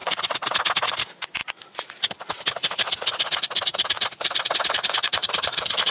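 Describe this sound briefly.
Spine of a bushcraft knife (BPS Adventurer) scraping fine shavings off a resin-rich fatwood pine stick in rapid, short, repeated strokes.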